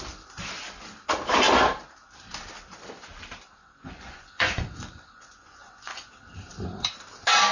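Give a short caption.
Kitchen clatter at a gas stove: scattered light knocks from a steel frying pan of tomato sauce and its wooden spoon.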